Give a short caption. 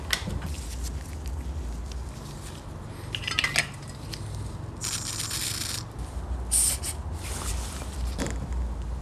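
Light clinks and scrapes of small hard objects being handled.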